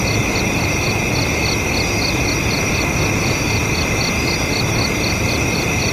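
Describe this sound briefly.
Crickets chirping in a steady evening chorus, with an even, rapid pulse and a continuous high ringing.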